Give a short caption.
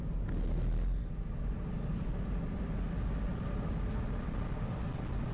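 Car driving along at road speed, heard from inside the cabin: a steady, loud drone of engine and road noise.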